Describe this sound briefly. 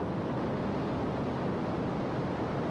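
Ocean surf breaking on a beach, a steady rush that slowly swells and eases, with wind on the microphone.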